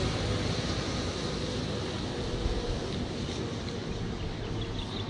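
Wind buffeting the microphone: a steady rushing rumble, with a few faint high ticks near the end.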